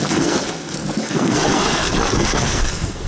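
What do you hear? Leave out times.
Hooked salmon splashing and thrashing at the surface in shallow water, the water churning irregularly as it is drawn toward the bank.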